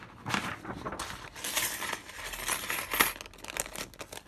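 Thin metal cutting dies clinking against one another as they are slid out of a crinkling clear plastic sleeve. Many small irregular clicks and rustles, busiest in the second half.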